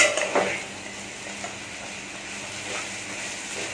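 A metal spatula knocks and scrapes against a kadai a few times in the first second, tossing chapati strips with vegetables, then a faint sizzle of the vegetables frying in oil.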